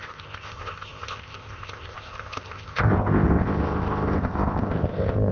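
Kitchen tap water running and splashing onto spiny lobsters in a stainless steel sink, with a steady low hum under it. About two and a half seconds in, the sound turns suddenly louder and muffled: a close rush of water right at the microphone.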